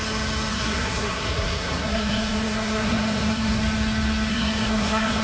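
A motor running steadily with a droning hum at one constant pitch, no change in speed.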